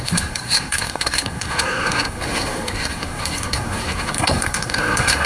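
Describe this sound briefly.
Light metallic clicks and clinks as a seat belt mounting bracket, bolts and washers are handled.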